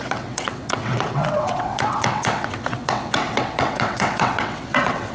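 Spatula stirring a thick pudding mixture in a stainless steel saucepan, clicking against the metal sides and bottom, a run of about three clicks a second through the middle.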